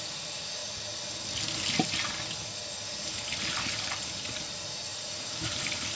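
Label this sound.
sink tap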